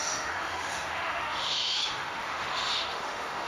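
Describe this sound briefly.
Dawn chorus: many birds calling and chattering together.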